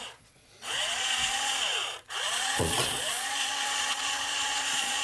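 Electric pepper grinder grinding peppercorns in two runs, a short one and then a longer one. Each run whirs up to speed and winds down when it stops.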